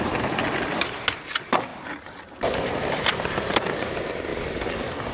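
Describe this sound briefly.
Skateboard wheels rolling over paving, with repeated sharp clacks of the board being popped and landed on tricks.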